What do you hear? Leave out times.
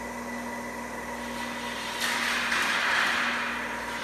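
Steel bar bending machine running with a steady motor hum, holding several constant tones.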